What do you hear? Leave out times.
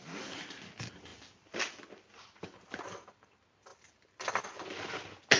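Rummaging and handling of gear: scattered knocks, clicks and rustles of objects being picked up and moved.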